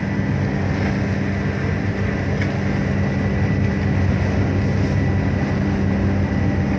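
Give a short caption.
Car ferry's engines running with a steady low hum and a faint high whine over it, heard from the lower deck as the ship comes alongside the pier.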